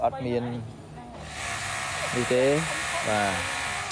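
Brief speech, with a steady hissing noise that comes in about a second in and carries on under the voices.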